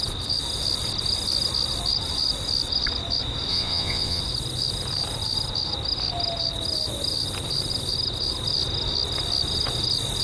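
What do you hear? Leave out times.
Steady insect chorus.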